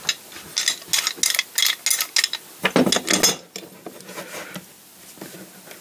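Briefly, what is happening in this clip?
Small metal vise being handled: a quick run of sharp metallic clicks and rattles.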